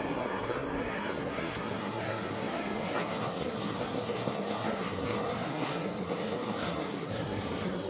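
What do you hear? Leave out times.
An L-39 Albatross jet trainer's single turbofan engine is heard in flight as a steady jet noise.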